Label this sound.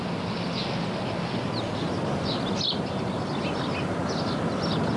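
birds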